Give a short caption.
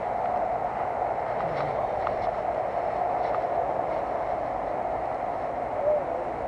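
Steady rushing noise of water coming off a stone dam, with a few faint ticks.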